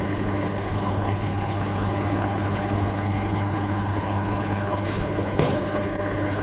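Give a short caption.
Steady electrical hum made of several constant tones.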